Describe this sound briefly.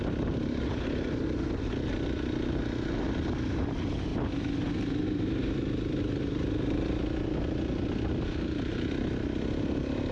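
KTM dirt bike engine under way, its pitch rising and falling continuously as the throttle is worked.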